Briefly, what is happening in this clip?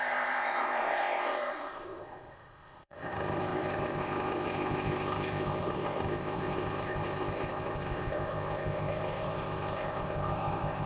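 Passenger train hauled by a CC 201 diesel-electric locomotive.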